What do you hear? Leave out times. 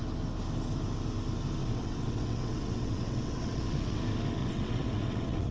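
Vehicle engine running steadily with a low, even hum while the vehicle sits or creeps through floodwater.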